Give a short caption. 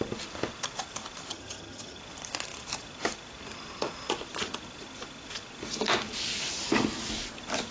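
Pokémon trading cards being handled: a run of small clicks and ticks as cards are slid through the hands and laid on the pile.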